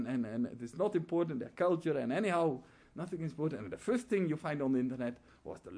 Office of Rosa Luxemburg Foundation, Johannesburg, South Africa - Jos Martens – I’m a solidarity worker…
Jos describes development work in Binga in his experience and understanding...